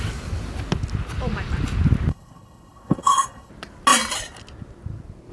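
A spoon clinks lightly a few times against a small metal cooking pot, over a low outdoor noise bed. After a sudden cut to near silence, there are two short, loud voice bursts, the louder one about three and a half seconds in.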